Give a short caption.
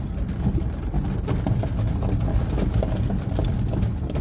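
A car's engine running inside the cabin while the tyres crunch over loose stones on a rough dirt track, with knocks and rattles from the body.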